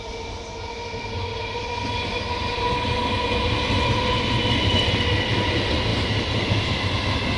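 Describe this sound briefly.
Electric multiple-unit local train passing close by.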